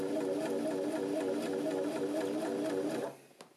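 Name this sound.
sewing machine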